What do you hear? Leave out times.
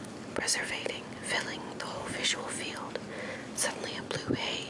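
Whispered speech: a person reading a book passage aloud in a whisper, with frequent sharp clicks throughout.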